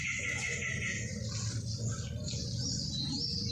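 Birds calling faintly: a quick run of chirps at the start, then several short, high whistled notes in the second half.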